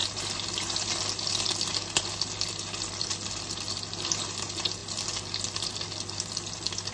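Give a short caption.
Tortang okra, okra in beaten egg, frying in hot oil in a pan.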